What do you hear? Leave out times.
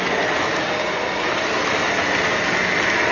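Shark Professional Lift-Away upright vacuum running with a steady motor whine.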